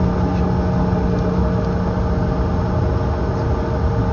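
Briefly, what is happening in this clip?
Cabin noise of a Bombardier CRJ1000 taxiing: a steady drone from its rear-mounted turbofans at taxi power, with a low hum and several steady tones.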